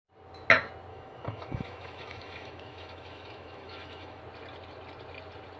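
Kitchen tap water running into a stainless steel pot, filling it. A sharp clank about half a second in, then a couple of lighter knocks.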